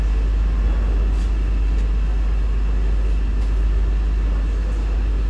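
Steady low rumble of a river cruise ship's engines and machinery, even in level, while the ship rises in a lock chamber.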